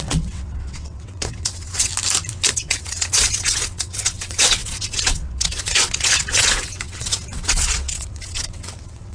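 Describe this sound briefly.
Trading-card pack wrapper being torn open and crinkled.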